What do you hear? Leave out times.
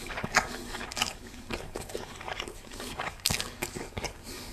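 Close-up chewing of a turkey burger with cheese in a soft bun: irregular short mouth clicks and smacks, a few of them louder.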